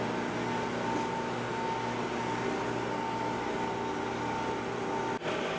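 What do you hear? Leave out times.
CNC machine tool running under power: a steady mechanical hum and whine made of several constant tones.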